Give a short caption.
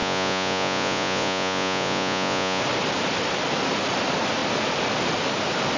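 Waterfall plunging about 35 metres into a river pool: a loud, steady rush of falling water.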